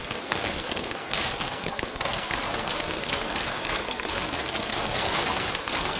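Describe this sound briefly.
A long string of firecrackers going off, a rapid, unbroken chain of sharp bangs that keeps an even pace.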